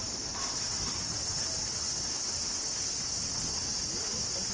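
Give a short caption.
A chorus of cicadas giving a steady high-pitched buzz that does not let up, with faint people's voices underneath.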